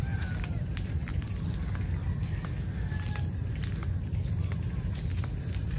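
Rural outdoor ambience: birds chirping now and then over a steady high insect buzz, with scattered short ticks. A steady low rumble underneath is the loudest part.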